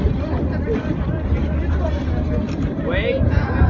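Wind rumbling on the microphone, with onlookers' voices in the background and a voice rising briefly about three seconds in.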